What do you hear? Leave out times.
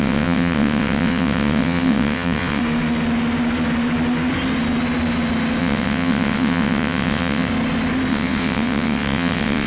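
Syma X5C quadcopter's brushed motors and propellers buzzing loudly, as picked up by its onboard camera. The pitch wavers up and down several times as the drone manoeuvres.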